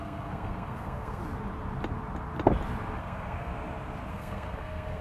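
Tesla Model 3 power window motor running as the frameless glass slides through its door seals: a quiet, steady hum with no squeak, the seals having just been treated with a rubber seal conditioner that has cured the squeaking. The hum winds down and stops about a second in. A single click comes about a second later, then the window motor hums again until the end.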